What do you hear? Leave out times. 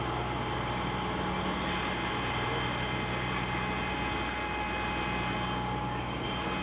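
Fire apparatus engines and pumps running steadily at high revs, a constant drone with a steady whine, over water rushing and churning into portable folding tanks through large hoses.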